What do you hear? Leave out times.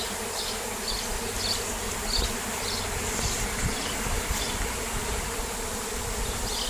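Honey bee swarm in flight: the steady buzz of thousands of bees in the air at once.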